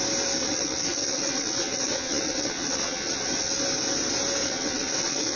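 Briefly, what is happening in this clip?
Centrifugal blower motor spinning up.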